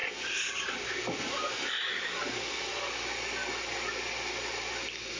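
Small handheld gas torch burning with a steady hiss while soldering silver earring parts.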